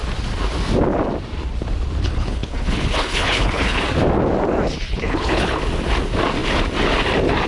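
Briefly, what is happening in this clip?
Wind rushing over the microphone of a camera riding down a ski slope, mixed with the scrape of a snowboard's edges on packed snow, rising and falling as the rider turns.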